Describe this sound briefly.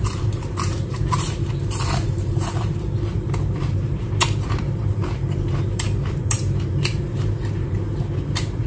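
Close-up eating sounds: chewing and crunching mouthfuls of food, starting with a bite into a raw green chili.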